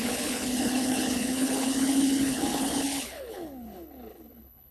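Battery-powered handheld leaf blower running flat out with a steady whine and rush of air. About three seconds in it is released and winds down to a stop.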